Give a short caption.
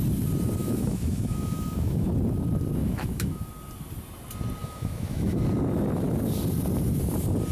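A vehicle's backup alarm beeping at an even pace, one steady pitch. Two spells of loud low rumbling.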